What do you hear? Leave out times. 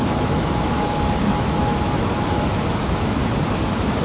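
Steady high-pitched chirring of insects over a constant low rumble.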